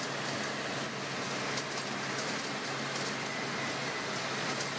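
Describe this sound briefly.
Helicopter in flight heard from inside the cockpit: steady engine and rotor noise, a constant low hum under a loud even rush that does not change.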